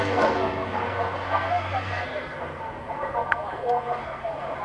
British Motorcycle Grand Prix 2006 ... MotoGP race ... one point stereo mic to mini-disk ...
East Midlands, England, United Kingdom, 2 July 2006